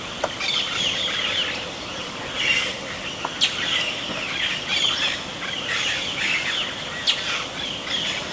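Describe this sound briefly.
Small birds chirping and chattering in dense, rapid runs of short high calls, over a faint steady background hiss.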